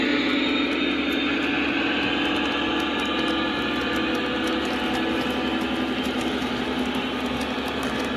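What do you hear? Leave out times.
Lionel O-gauge model freight train rolling past on the track, a steady rumble and clatter of wheels on rail.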